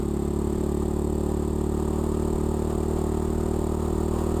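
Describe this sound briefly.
Motorbike engine running steadily while riding along a road.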